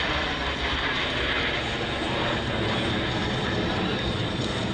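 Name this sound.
jet aircraft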